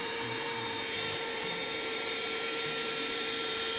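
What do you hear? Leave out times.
Cordless handheld car vacuum cleaner running at full power with a steady whine, sucking up scraps of paper and grit from a rubber floor mat.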